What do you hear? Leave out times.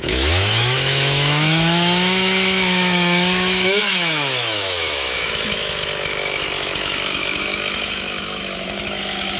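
Gas chainsaw revving up and cutting hard maple.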